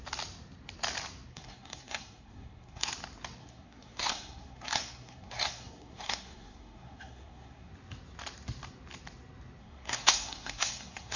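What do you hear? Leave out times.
Stickerless 3x3 puzzle cube being turned by hand: sharp plastic clicks of its layers snapping round, in irregular runs of quick turns with short pauses between.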